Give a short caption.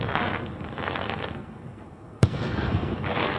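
Fireworks display.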